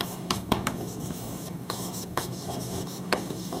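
Chalk on a chalkboard, faint scratching and light taps as words are written by hand, with short pauses between strokes.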